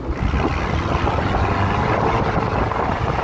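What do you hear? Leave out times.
1993 Toyota pickup driving fast across a harvested corn field.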